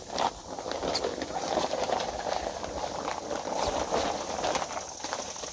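Stiff, waxy polyurethane-coated rain jacket with a nylon lining rustling and crinkling as it is swung on over the shoulders and the arms are pushed through the sleeves.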